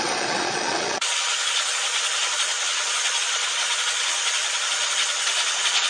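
Drill press running, its 7/64 in. bit drilling through a piece of hex aluminum bar: a steady, high cutting noise. The lower part of the sound drops away abruptly about a second in, and the noise fades near the end.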